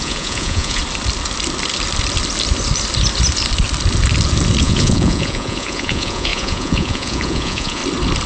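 Wind rumbling on the microphone, strongest around the middle, over a faint steady hiss and light crackling as corn tortillas are laid on a griddle.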